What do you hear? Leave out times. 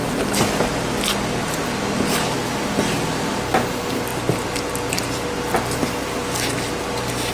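Kitchen knife slicing through raw beef on a plastic cutting board: soft wet squishing of the meat with irregular light clicks as the blade and hands meet the board, over a steady background hum.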